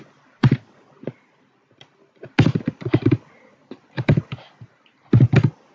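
Computer keyboard keys being typed in short bursts of clicks separated by pauses.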